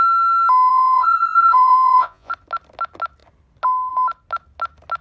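Ademco 6160V alarm keypad sounding its alarm: a two-tone high–low warble of four half-second tones. Then a run of short single beeps as its keys are pressed to enter the disarm code, with two longer low tones among them.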